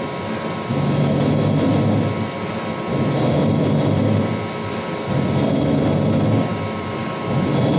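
CNC lathe running its automatic threading cycle: the same cutting-and-feed sound repeats about four times, a pass roughly every two seconds, each lasting a little over a second, over the machine's steady hum.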